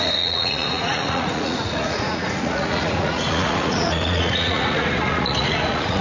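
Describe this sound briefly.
Live gym sound of a basketball game: a basketball bouncing on the hardwood court amid indistinct voices of players and spectators, echoing in a large hall.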